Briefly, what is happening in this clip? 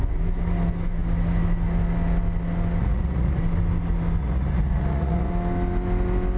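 2000 Toyota MR2 Spyder's stock 1ZZ 1.8-litre inline-four heard from inside the cabin while lapping a race track, over heavy road and wind rumble.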